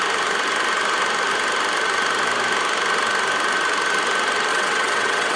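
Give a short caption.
Steady mechanical running noise with a constant high whine, unchanging in level and pitch throughout.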